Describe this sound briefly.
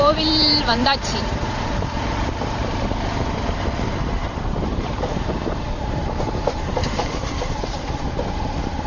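Motorcycle riding uphill, its engine running steadily under heavy wind noise on the microphone.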